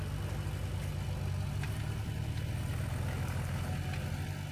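Farm tractor's engine running under load as it pulls a trailer heaped with soil, a steady low pulsing note that eases off slightly near the end as the tractor moves away.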